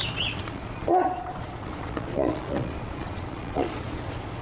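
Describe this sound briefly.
Blue masking tape being peeled off a car's window trim and door.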